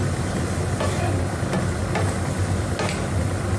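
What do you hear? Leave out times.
Wooden spatula stirring squid in a nonstick frying pan, giving scattered sharp taps and scrapes against the pan, over a steady frying sizzle and a low hum.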